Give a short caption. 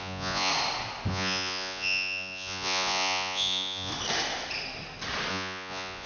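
A squash rally.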